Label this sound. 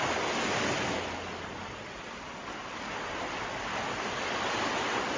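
ocean waves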